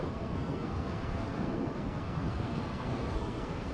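Wind rushing over the microphone with the steady drone of a Kymco KRV scooter and its tyres, riding at highway speed of about 100 km/h.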